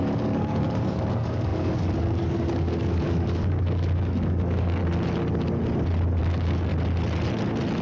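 Ford GT40 MkII replica race car's engine running on track at a fairly steady pitch, heard through its extra track mufflers, under heavy wind noise on the microphone. The wind noise cuts off abruptly just before the end.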